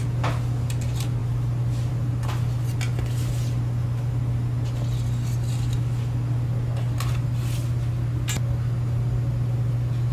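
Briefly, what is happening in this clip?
Steady low machine hum in a bread-making kitchen.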